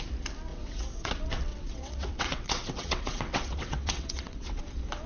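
A deck of tarot cards being shuffled by hand: a quick, irregular run of light clicks and flicks as the cards slide and tap against each other.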